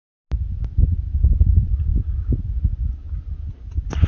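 Silence, then from about half a second in, a low, uneven rumble of wind buffeting the microphone outdoors.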